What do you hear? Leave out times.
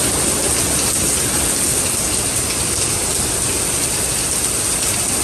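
Winter rainstorm.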